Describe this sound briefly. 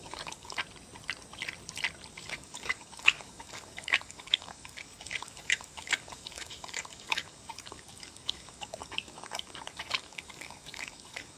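A dog eating wet seaweed, dried pollack and beef soup from a bowl.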